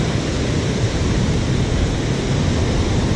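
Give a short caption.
A low rumble.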